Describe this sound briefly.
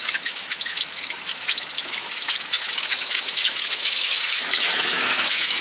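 An egg frying in hot oil in a blackened wok.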